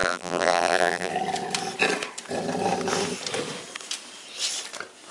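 A dog 'talking' in drawn-out growly vocal sounds instead of barking: one about two seconds long, then a second, shorter one. A short loud call comes near the end.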